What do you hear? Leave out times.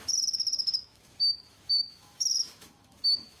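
Small songbirds singing on a training recording for caged birds.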